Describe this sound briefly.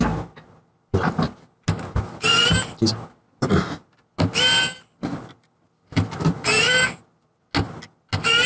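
Precision screwdriver undoing the small heat-sink screws on a MacBook Pro logic board: a string of short separate clicks and scrapes.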